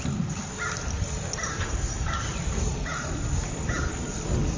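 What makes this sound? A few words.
crow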